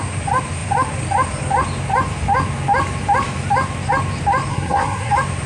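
White-breasted waterhen calling from a decoy trap cage: a faint, steady run of short notes, each rising in pitch, about two and a half a second.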